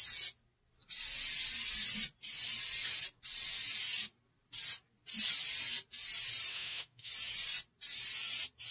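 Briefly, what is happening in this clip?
Aerosol spray can of vinyl and fabric paint hissing in short passes.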